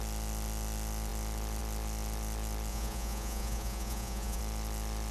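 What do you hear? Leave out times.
Steady, unchanging low hum with hiss, the same throughout and with no other sounds over it.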